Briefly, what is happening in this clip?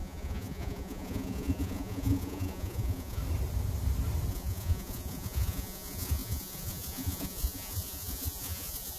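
Ol49 steam locomotive moving slowly past at close range while shunting: a low rumble with a steady hiss of steam.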